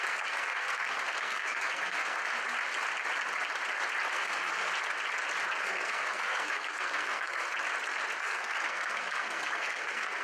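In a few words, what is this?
applause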